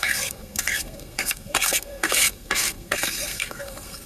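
Spoons scraping and clinking against steel plates as rice is scooped up quickly. There are sharp clinks about twice a second with scraping between them, thinning out near the end.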